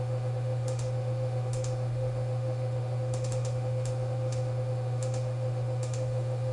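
Scattered clicks of a computer mouse and keyboard, singly and in quick little clusters, over a steady low hum.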